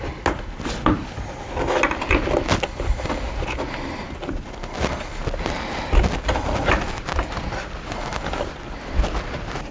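Hands working a rubber window seal out from behind the lip of a hard top, with the side glass being pushed outward. Irregular small clicks, taps and rubbing sounds come as the seal gives.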